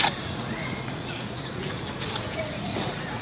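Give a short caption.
A dog running through shallow floodwater, its legs splashing and sloshing.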